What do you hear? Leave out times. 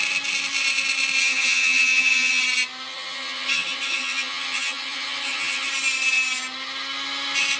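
Cordless rotary tool with a small cutting disc running with a steady whine while it cuts through the sheet-metal shield on a phone motherboard, with several spells of harsh grinding as the disc bites into the metal.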